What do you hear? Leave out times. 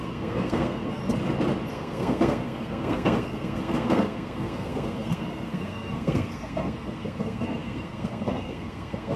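Running noise inside a JR 683-series electric limited-express train at speed.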